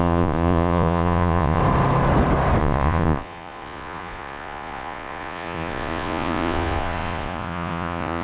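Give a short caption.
Audi SQ8's V8 engine accelerating and driving past, its pitch rising and falling over tyre and road noise, in several segments joined by abrupt cuts.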